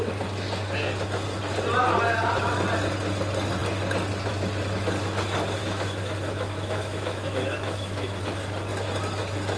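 Electric dough sheeter running with a steady low hum as dough is fed through its rollers.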